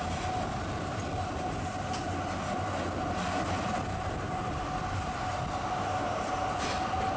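Zürich tram running along street track, heard through an open side window: a steady rolling noise of wheels on rail with a steady high whine throughout, and a couple of faint clicks.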